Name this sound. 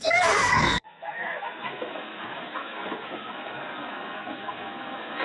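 vacuum cleaner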